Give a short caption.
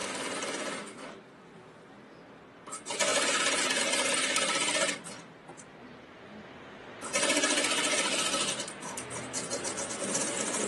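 Industrial lockstitch sewing machine stitching a seam in pajama fabric: three steady runs of stitching with short pauses between them.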